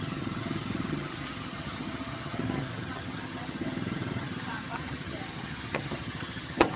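An engine runs steadily with a low, pulsing hum, under faint voices. A single sharp click comes near the end.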